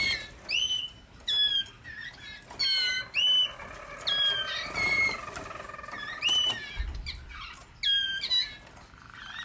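Male roller canaries giving short, sharp calls that sweep quickly in pitch, a dozen or so on and off, as the caged males fight.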